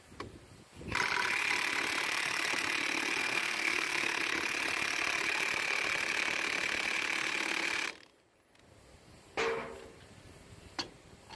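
Cordless impact driver running on the center nut of a rail tank car manway's strongback for about seven seconds, tightening it down to close the hatch, then stopping abruptly. A metal clank follows, then a couple of light clicks.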